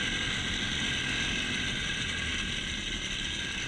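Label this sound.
motorcycle engine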